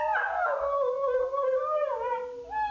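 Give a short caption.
Dog howling: a long drawn-out howl that slides slowly down in pitch.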